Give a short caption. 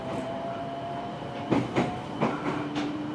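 Fukuoka City Subway 1000N-series electric train pulling away.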